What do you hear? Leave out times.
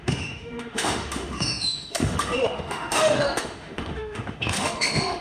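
Badminton doubles rally in a large hall: repeated sharp cracks of rackets hitting the shuttlecock and thuds of footsteps on a wooden gym floor, echoing, with players' voices calling out in between.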